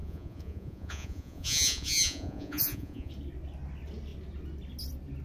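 Cockatiel squawking harshly several times while held with its wing spread for feather clipping: a quick pair about one and a half seconds in, another a second later, and two more near the end.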